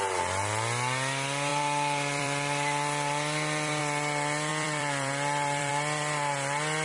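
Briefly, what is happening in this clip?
Stihl chainsaw revving up and held at full throttle, cutting into a tree trunk with a steady engine note.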